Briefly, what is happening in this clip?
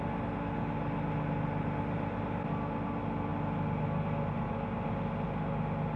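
Mobile crane's diesel engine running steadily during a heavy lift, a low hum with a steady mid-pitched note over it.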